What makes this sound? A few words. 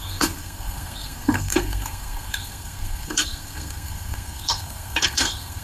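cable stripping tool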